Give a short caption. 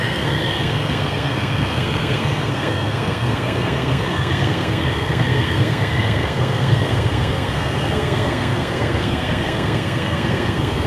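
Electric hair clippers buzzing steadily as they cut short hair.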